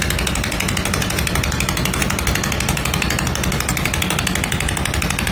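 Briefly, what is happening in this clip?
Fiber laser welding machine welding a seam on a sheet-metal part.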